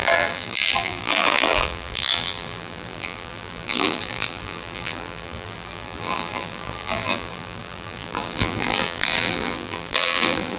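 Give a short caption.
Irregular clicks and clatter of flat-screen TV parts being handled and set down during disassembly.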